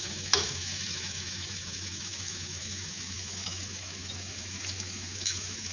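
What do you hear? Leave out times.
Frying pan of onions in sauce sizzling on a gas burner, with scattered sharp clicks and taps of metal tongs against the pan as the onions are turned.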